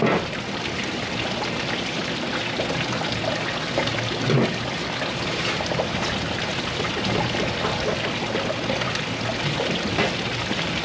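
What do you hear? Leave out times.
Knife blade shaving thin curls off a wooden stick to make a feather stick.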